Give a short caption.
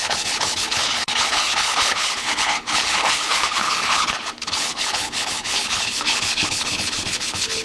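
Hand sanding of a Yamaha FZR fairing with fine 400-grit sticky-back sandpaper on a round hand pad: a steady scratchy scrubbing with a few brief pauses. It is the final fine sanding that gives the surface a tooth for primer.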